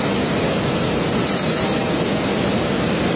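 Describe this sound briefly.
Steady rumbling din of milking-parlour machinery, with a few faint clicks and clanks.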